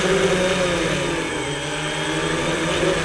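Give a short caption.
Quadcopter drone's electric motors and propellers.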